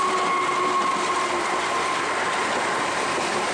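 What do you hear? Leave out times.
Diesel-hauled intercity passenger train passing close by, its wheels clattering over rail joints.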